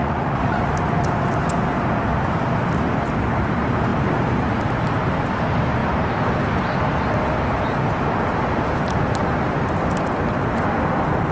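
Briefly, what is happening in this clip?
Steady low rumble of outdoor background noise, with a few faint short high ticks scattered through it.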